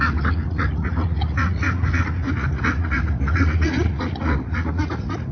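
A flock of white domestic ducks and mallards quacking, many short calls overlapping in a constant chatter, as they crowd in begging for food.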